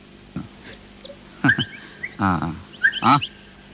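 Short, broken-up phrases of men's speech, with a few faint bird chirps about a second in.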